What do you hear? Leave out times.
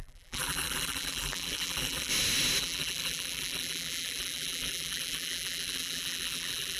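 Hot air balloon's propane burner firing.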